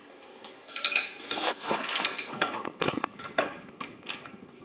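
Hand-cranked rotary egg beater turned in a glass bowl of milky liquid, its metal beaters clattering and clinking unevenly against the glass. The clatter picks up about a second in and eases off near the end.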